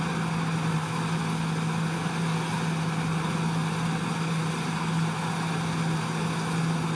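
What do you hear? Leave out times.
John Deere T560 Hillmaster combine harvester running steadily as it cuts winter oats: a constant drone of engine and threshing gear with a strong, even low hum.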